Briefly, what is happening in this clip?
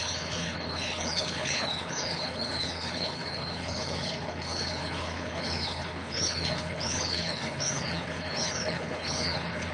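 Harbour tug's diesel engine running with a steady low drone, under constant rapid chirping of small birds.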